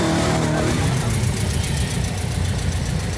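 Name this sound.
car engine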